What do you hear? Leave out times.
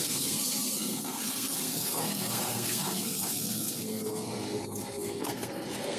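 Rabbit-manure compost poured from a bucket and scattered around the base of a tree: a steady rustling patter of pellets on soil and gravel.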